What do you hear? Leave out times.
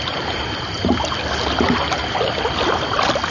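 A person wading through river water deep enough to soak his trousers, legs sloshing and splashing through it in irregular strokes.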